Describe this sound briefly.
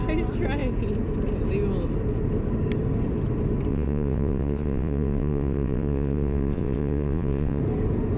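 Steady low rumble of road and engine noise inside a moving car's cabin, with faint voices now and then.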